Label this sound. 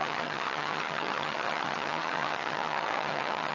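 stream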